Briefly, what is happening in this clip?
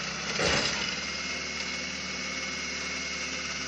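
Suzuki Samurai's small four-cylinder engine crawling over rocks, revving up and down in short pulls with low idling between.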